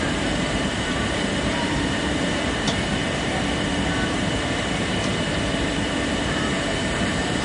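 Steady machine hum from a Weiler DZ 42 CNC lathe standing powered up, with a few constant tones held at an even level.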